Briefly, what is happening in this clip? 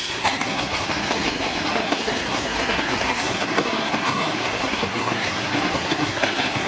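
Double-stack container train's well cars rolling past: a steady rumble of steel wheels on rail with occasional sharp clicks as wheels cross joints.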